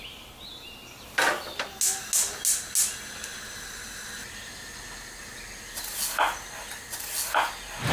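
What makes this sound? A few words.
knife chopping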